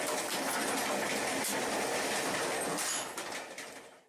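Train running at speed, heard from inside a mail car with its side door open: a steady rumble with irregular clatter of the wheels on the rails. It starts abruptly and fades away near the end.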